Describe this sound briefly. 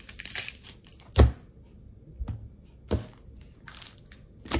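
Cellophane wrapper of a trading-card pack crinkling and tearing as it is handled and opened, with four sharp, soft knocks spread through.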